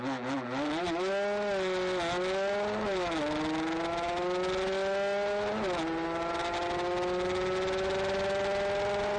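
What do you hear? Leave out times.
Kawasaki KR-R 150's two-stroke single-cylinder engine at full throttle, pulling up through the gears.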